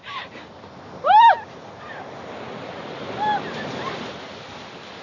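Sea surf washing onto a sandy beach, a steady rush with some wind on the microphone. About a second in, a single loud drawn-out shout rises and falls, and a few fainter distant calls follow.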